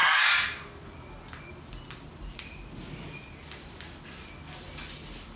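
Indian ringneck parakeets: one short harsh squawk right at the start, then soft clicks of a beak nibbling food and a few faint short chirps.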